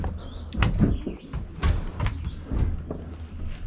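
Small birds chirping a few times, short high chirps, over several sharp knocks.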